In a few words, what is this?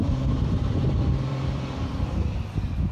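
vehicle engine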